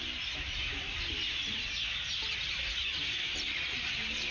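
Dense chorus of many small birds chirping together, a steady chatter of short high chirps.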